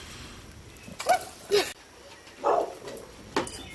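Small dog whimpering and yelping in a few short, separate cries, two pitched whines close together about a second in and a rougher yelp a little later.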